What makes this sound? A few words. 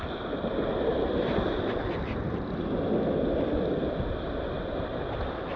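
surf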